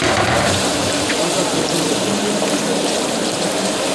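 Beef curry in a large aluminium cooking pot sizzling and bubbling in its oil, a steady hiss, with a few clicks and knocks in the first half second.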